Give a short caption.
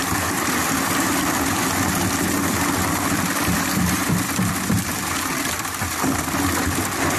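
Water gushing steadily through an aluminium highbanker sluice fed by a small Honda petrol water pump running alongside.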